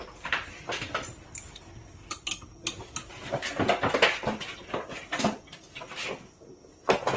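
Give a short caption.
Irregular clinks, knocks and rustling of belongings and a bag being handled and set down.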